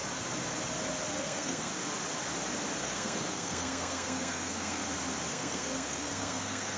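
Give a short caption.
Steady rushing splash of fountain water.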